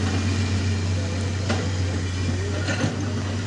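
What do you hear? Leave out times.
Heavy diesel engines of a wheel loader and a tracked excavator running steadily as the loader scoops and lifts a bucket of earth and rock.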